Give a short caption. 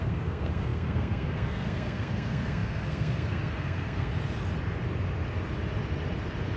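Steady low rumble of road traffic, an even noise with no distinct events.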